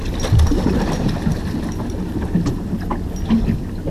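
Fishing reel being cranked to bring in a hooked fish, with faint irregular clicks over a steady low rumble of wind and water against the boat, and a thump about half a second in.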